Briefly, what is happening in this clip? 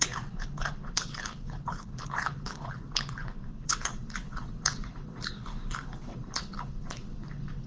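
Close-miked biting and chewing of crispy fried chicken: irregular crunches and crackles.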